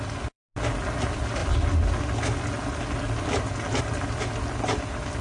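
Sliced onions, sweet peppers and carrots cooking in a pan on the stove: a steady sizzle with scattered small pops and crackles. The sound drops out for a moment under half a second in.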